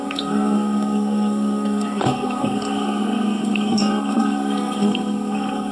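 Steady electrical hum under the faint bubbling of water in a glass dab rig as it is drawn on, with one sharp knock about two seconds in and a few small clicks near the end.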